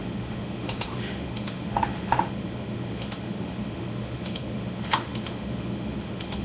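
Light, scattered clicks of a computer mouse and keyboard, about a dozen at uneven gaps, over a faint steady low hum.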